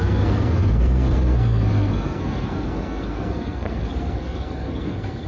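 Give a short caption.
Low diesel rumble of a DRC diesel railcar train moving away after passing.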